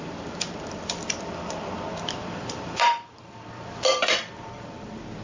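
Metal serving spoon clinking against a glass bowl and glass baking dish as browned ground meat is spooned out. A few light taps come first, then a sharp ringing clink a little past halfway and two more clinks close together about a second later.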